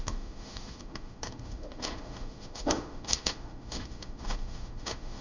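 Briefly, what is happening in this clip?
Dried newspaper papier-mâché shell being pried off a paper mask by hand: stiff paper crackling, rustling and tearing on and off.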